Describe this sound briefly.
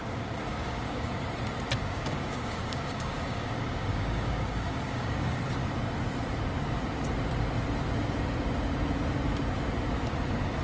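Steady low rumble of a 2013 Lexus hybrid heard from inside its cabin, with a few faint clicks.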